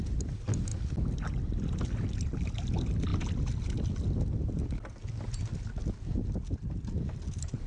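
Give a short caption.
Wind buffeting the microphone with water slapping against a kayak, with scattered knocks and splashes.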